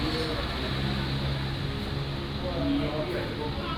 騰風宮, Hsiao Liouciou Island - in the temple
in the temple, Traffic Sound
白沙尾渡船碼頭[民營], 1 November